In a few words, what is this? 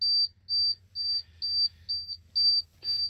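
diesel truck engine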